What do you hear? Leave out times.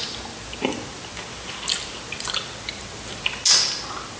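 Close-miked chewing of loaded nachos with melted cheese and meat, full of irregular wet smacks and clicks, a few of them much sharper than the rest.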